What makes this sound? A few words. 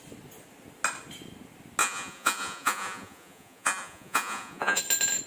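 hammer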